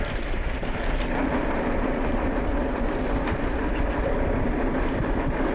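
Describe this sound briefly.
Mountain bike riding noise: tyres rolling with a steady hum, and wind rumbling on the handlebar camera's microphone.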